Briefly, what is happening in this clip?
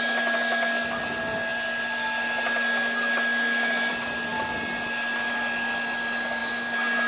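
Large stationary bandsaw running and cutting through an old barn-wood beam: a steady machine hum and whine under the noise of the cut.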